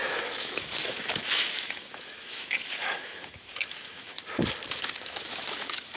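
Someone pushing on foot through dry brush: twigs snapping and scraping and dry leaves crunching in irregular sharp snaps, with one heavier thump past the middle.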